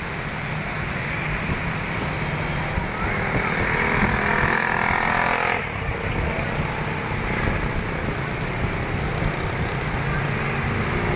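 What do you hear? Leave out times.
Wind rumbling on the microphone with road traffic passing on the bridge.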